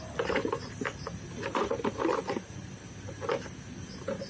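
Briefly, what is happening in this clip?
Plastic toy cars being handled and knocked against each other in a cardboard box: scattered clicks and knocks.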